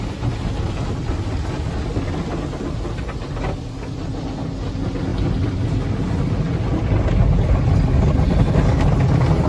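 Belanger tunnel car wash heard from inside a car: a steady low rumble of wash water and machinery with a faint hum, getting louder about seven or seven and a half seconds in.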